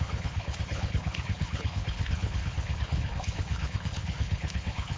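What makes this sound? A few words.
engine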